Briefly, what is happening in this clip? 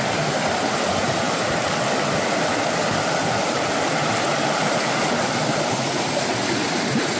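A river flowing: a steady, even rush of water.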